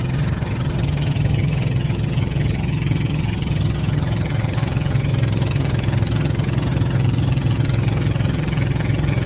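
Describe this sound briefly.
Outrigger boat's engine running steadily under way, with the hiss of spray and wind over it.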